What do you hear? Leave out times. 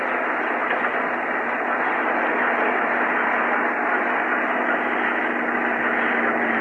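Small helicopter's engine and rotor running steadily while it sits on the ground: a steady, even noise with a constant hum under it.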